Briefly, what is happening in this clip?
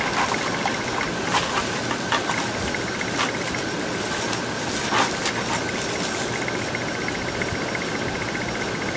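Plastic deco mesh being handled and scrunched into a wreath.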